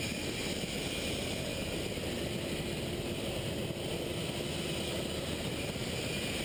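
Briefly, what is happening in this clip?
Turbine helicopter's engines and main rotor running steadily at close range, with a thin high whine over the dense mechanical noise.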